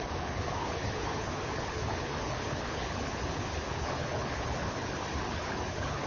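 Steady rush of water running down water slides and splashing into a shallow pool.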